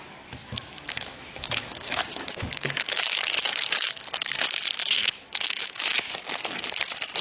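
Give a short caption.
Foil trading-card pack being crinkled and torn open by hand.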